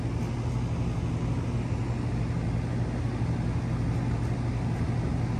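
Steady machinery hum of running refrigeration equipment: a constant low drone with an even hiss over it, unchanging throughout.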